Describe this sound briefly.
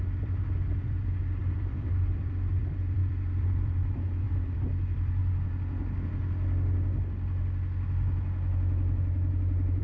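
A narrowboat's engine running steadily while the boat cruises, a constant low hum.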